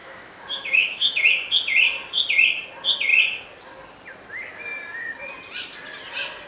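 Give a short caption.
Wild birds calling: many scattered chirps and short whistled calls.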